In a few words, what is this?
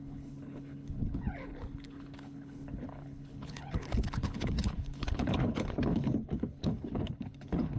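fish handling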